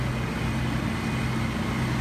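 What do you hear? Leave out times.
Fire engine's diesel engine running steadily at raised revs, driving its pump to feed the hose lines.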